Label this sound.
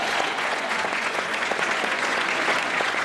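applause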